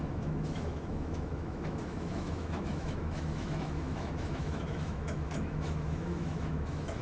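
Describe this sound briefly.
LUTZ traction elevator car travelling down the shaft: a steady rumble with a low hum, and a few short clicks and rattles along the way.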